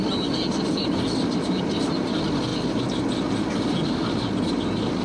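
Steady rumble of a car idling in traffic, heard from inside the cabin.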